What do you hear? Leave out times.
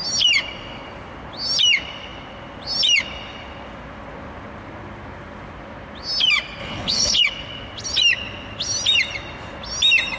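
Bald eagle calling: a string of high, thin, piping calls that sweep down in pitch. About four come in a row.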